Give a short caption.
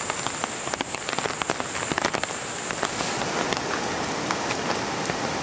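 Steady rain falling, an even hiss full of small drop taps.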